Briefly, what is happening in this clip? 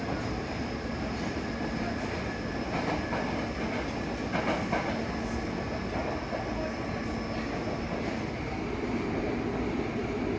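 Cabin running noise of a Yokohama Municipal Subway 3000R train under way: a steady rumble of wheels on rail with scattered clicks over rail joints. A faint high whine from its Mitsubishi IGBT-VVVF drive slowly falls in pitch.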